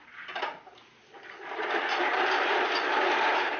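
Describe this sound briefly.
Hard plastic toy trucks clicking and knocking against each other and a hardwood floor.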